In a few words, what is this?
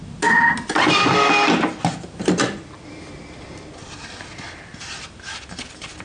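spoon scraping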